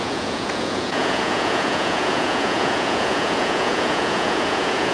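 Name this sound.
water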